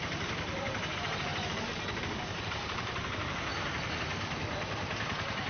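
A steady low rumble of a vehicle engine idling, with the voices of a crowd walking past underneath.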